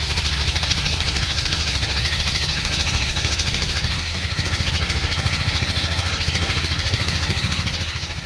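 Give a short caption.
Sawmill cutting through a large hardwood log: the mill's engine drones steadily while the blade hisses through the wood.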